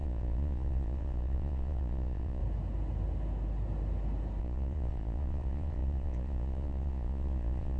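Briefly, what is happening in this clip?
Steady low rumble of a truck's engine and tyres heard inside the cab while cruising at highway speed.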